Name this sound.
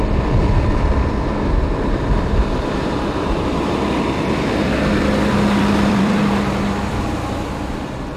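fire engine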